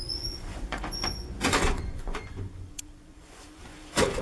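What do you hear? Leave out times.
Old Zremb passenger lift travelling: a steady low hum from the moving car with light rattles and clicks.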